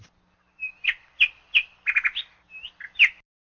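A wild bird calling: a run of short, clear chirps, with a quick stuttering trill about halfway through.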